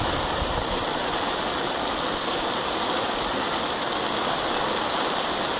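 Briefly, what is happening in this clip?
Heavy rain pouring down steadily, a constant even hiss.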